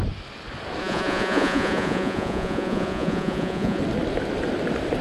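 Seawater washing across a shallow rock shelf, a steady rush of surf. Wind buffets the microphone briefly at the very start, and the water sound builds up about a second in.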